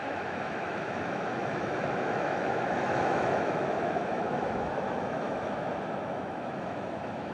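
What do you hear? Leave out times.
Sea surf washing against the shore.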